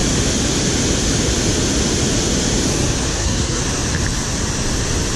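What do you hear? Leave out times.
Waterfall pouring over a stone dam: a steady, loud rush of falling water.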